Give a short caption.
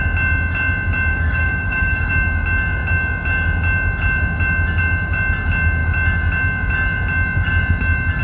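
BNSF diesel locomotive's air horn.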